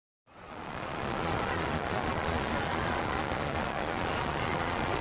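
Steady rush of moving water in an indoor water park's lazy river. It fades in from silence about half a second in and holds steady from about a second and a half.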